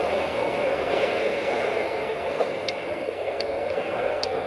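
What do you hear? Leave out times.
A locomotive-hauled passenger train passing close. A low locomotive hum comes first.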